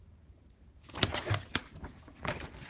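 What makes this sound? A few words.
paper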